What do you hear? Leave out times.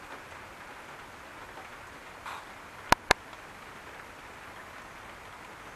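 Heavy rain falling steadily.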